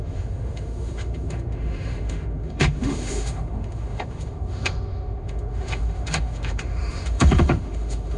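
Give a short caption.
Steady low rumble of an Amtrak Superliner sleeping car running along the track, heard from inside a bedroom. Several sharp knocks and clunks come through it.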